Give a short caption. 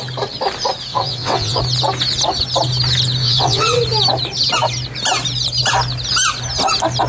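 Country chickens clucking, many short clucks and calls in an irregular stream, over a continuous high chirping.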